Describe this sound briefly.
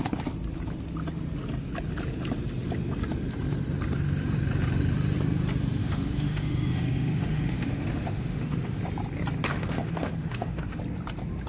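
A pig eating a mash of chopped leaves and rice from a metal bowl.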